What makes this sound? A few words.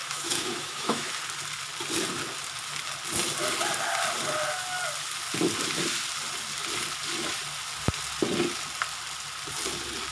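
stir-frying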